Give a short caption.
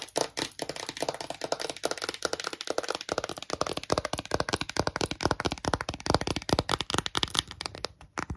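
Fast tapping and scratching with long false fingernails on a plastic phone case, a rapid run of clicks.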